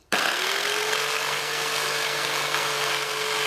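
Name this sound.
power tool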